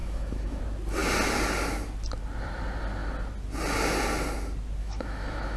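Breathing through an FFP2 mask: two slow, soft breaths a couple of seconds apart, with a third starting at the end.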